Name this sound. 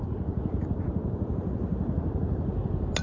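softball bat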